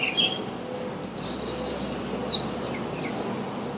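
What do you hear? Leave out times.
Small songbirds chirping faintly.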